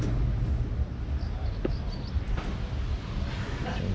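Low, uneven rumble of wind and handling on a handheld camera's microphone while walking outdoors. A brief faint rising tone comes about two seconds in.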